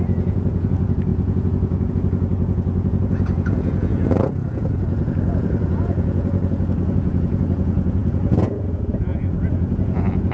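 Motorcycle engine idling steadily close by, with two brief sharp noises, one about four seconds in and one near the end.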